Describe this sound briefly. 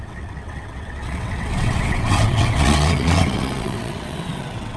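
Detroit Diesel Series 60 inline-six diesel of a 1998 Volvo dump truck running at raised revs as the dump bed's hydraulic hoist is worked; the revs fall away, climb again and hold.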